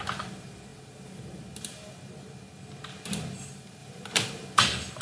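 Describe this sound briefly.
Computer keyboard being typed on in short irregular runs of key clicks.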